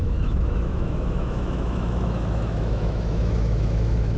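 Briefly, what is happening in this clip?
4x4 engine running steadily as the vehicle drives slowly over the loose sand of the track.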